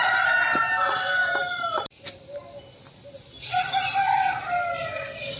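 A rooster crowing: a long call that slowly falls in pitch and breaks off sharply about one and a half seconds in. A second crow starts a little past halfway, together with the hiss of an insecticide sprayer.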